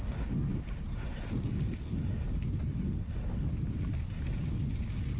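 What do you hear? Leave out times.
Wind buffeting the microphone of a camera on a moving bicycle: a loud, steady low rumble.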